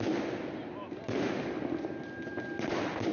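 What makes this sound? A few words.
fireworks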